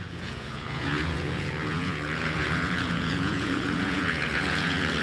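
Motocross bike engines running, a steady buzz whose pitch rises and falls as the throttle is worked; it gets louder about half a second in.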